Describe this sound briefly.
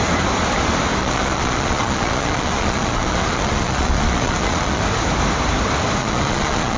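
Steady rain falling on tree leaves, an even, unbroken hiss.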